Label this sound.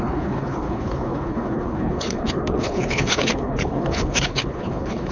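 microphone handling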